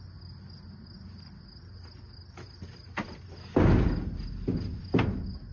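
Wooden pallet set down on the dirt floor: a light knock, then a heavy thud about three and a half seconds in, then two lighter knocks as it is shifted into place. Steady insect chirring behind it.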